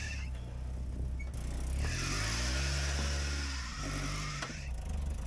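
Off-road vehicle's engine revving under load while crawling over rock, rising in pitch about one and a half seconds in and dropping back a couple of seconds later, with a hiss that comes and goes over it.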